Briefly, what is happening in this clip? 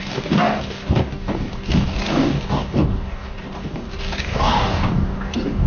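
Hooked striped bass thrashing and splashing at the surface as it is scooped into a landing net and lifted from the water, in a run of irregular splashes, over a steady low hum.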